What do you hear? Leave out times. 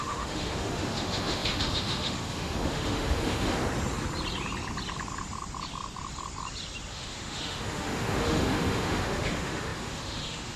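Island nature ambience: surf washing in and out in slow swells, with birds chirping over it and a rapid pulsing trill that comes back several times.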